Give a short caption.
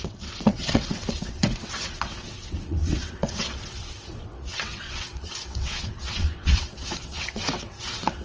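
Bare hand mixing bibimbap rice and vegetables in a plastic bowl: a continuous run of soft, irregular squelches and clicks.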